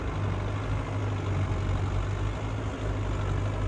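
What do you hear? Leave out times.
Diesel engine of heavy earthmoving machinery running steadily with a strong low hum.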